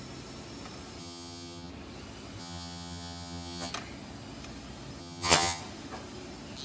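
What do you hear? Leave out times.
Metal hand tools clinking and scraping against steel while bolts are worked on a motorcycle frame.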